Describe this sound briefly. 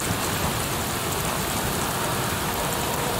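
Steady, even hiss of quiet outdoor ambience, with no distinct event standing out.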